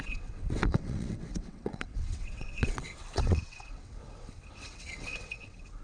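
Hurried footsteps rustling through grass and dry leaf litter, with knocks and handling thumps from a jostled body-worn camera. A few short high ringing notes come and go.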